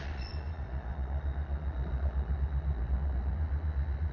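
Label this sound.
passenger train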